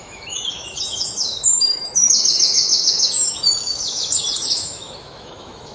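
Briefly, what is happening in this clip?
Small songbirds singing.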